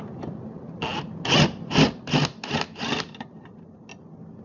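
Socket ratchet on an extension bar turning out a bolt on a dishwasher's door hinge bracket: a few light clicks, then about six quick clicking ratchet strokes between one and three seconds in.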